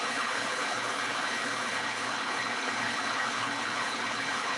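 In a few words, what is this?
background hum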